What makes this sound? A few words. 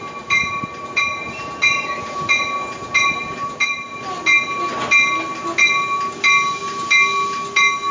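train bell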